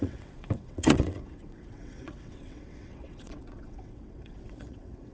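Knocks and a louder thump about a second in as a freshly landed channel catfish is handled aboard a small fishing boat, followed by a low steady rush of wind and water.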